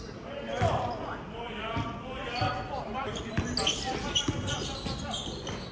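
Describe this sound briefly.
Basketball bouncing on a gym's hardwood court with repeated sharp knocks, amid indistinct players' shouts, all echoing in the large hall.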